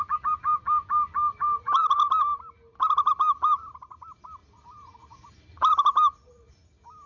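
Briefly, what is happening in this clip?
Zebra dove (perkutut) cooing.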